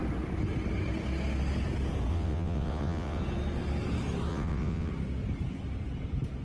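Low, steady rumble of a motor vehicle's engine running nearby, slowly fading.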